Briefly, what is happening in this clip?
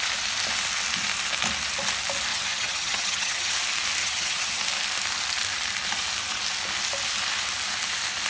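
Mixed vegetables sizzling as they stir-fry in a pan, with a wooden spatula now and then clicking against the pan.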